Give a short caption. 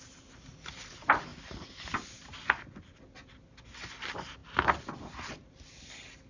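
Pages of a hardcover picture book being handled and turned: paper swishing and rustling in short strokes.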